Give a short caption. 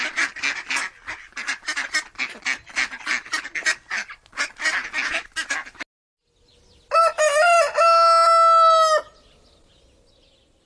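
A series of farm animal calls.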